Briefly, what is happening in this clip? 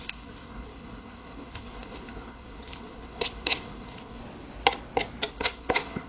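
A small knife cutting and prying the hard outer shell off raw chestnuts: sharp crisp snaps and clicks of the shell in scattered bunches.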